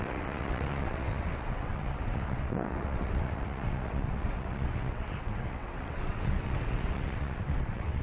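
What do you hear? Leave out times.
Wind buffeting the microphone over a steady low outdoor city rumble, with a few faint knocks scattered through.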